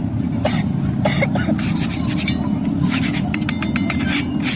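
A hand scraper is rubbed back and forth along a rusty steel leaf-spring leaf, scraping off rust in runs of short, quick strokes, most of them in the second half. A steady low rumble runs underneath.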